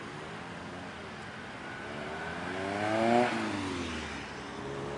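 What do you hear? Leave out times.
Vintage cars driving past one after another on a street.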